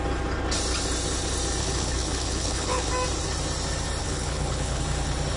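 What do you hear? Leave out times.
International truck's engine running under load as the truck drives slowly, heard from inside the cab: a deep steady rumble whose engine speed rises and falls a few times.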